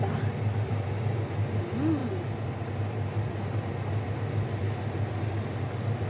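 Asam sauce with fish simmering in a wok, a steady fine crackle of bubbling over a low, steady hum.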